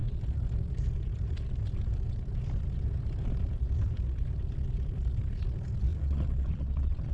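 Steady low rumble of riding over an interlocking brick path: tyres rolling and wind on the microphone. A bird's descending whistled call starts near the end.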